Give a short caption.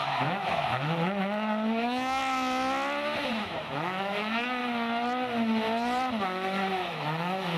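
Rally car engines revving hard, the revs climbing and dropping again and again through gear changes and slides, with fast throttle blips while a car spins on the spot; tyres squealing.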